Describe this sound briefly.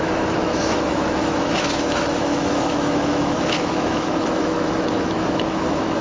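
Ikarus 280.10 bus's diesel engine running under way, heard from inside the bus, its note drifting up and down with speed.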